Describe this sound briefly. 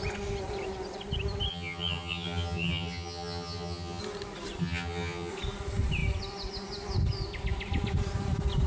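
A crowd of solitary bees buzzing at their nest burrows in a sandy cliff face: a steady, many-voiced hum.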